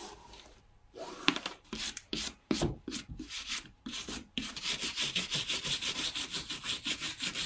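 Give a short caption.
A brush scrubbing dirt and mud off a leather Crispi hunting boot.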